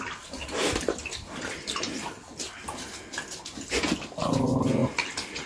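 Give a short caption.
A dog growling.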